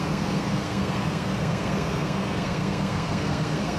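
Steady engine noise from a jet airliner taxiing at a distance, an even rush with a low hum.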